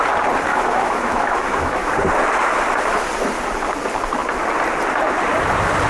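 Sea water splashing and hissing against a small sailboat's hull as it sails through choppy waves, with wind rumbling on the microphone from about five seconds in.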